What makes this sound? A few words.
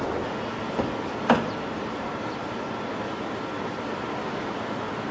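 car door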